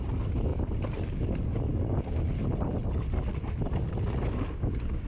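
Wind buffeting the microphone of a mountain bike's onboard camera, over the rumble and small knocks of the Vitus Sommet's tyres and frame on a rough dirt trail as it rides downhill at speed.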